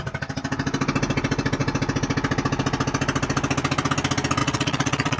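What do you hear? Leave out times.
Inboard engine of a motorized wooden outrigger boat (bangka) running under way, with a fast, even chugging.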